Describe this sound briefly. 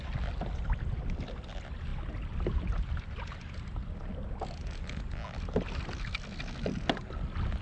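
Wind buffeting the microphone over water lapping against a kayak hull, with a few short sharp knocks scattered through.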